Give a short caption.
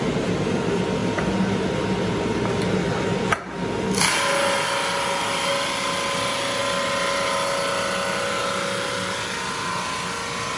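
SuperMax 19-38 drum sander running with its dust collector, sanding a glued-up walnut cutting board as it feeds under the drum.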